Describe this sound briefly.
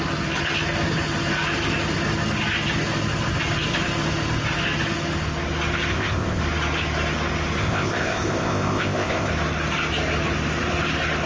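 2015 Watson 1100 short-mast foundation drill rig drilling into hard limestone.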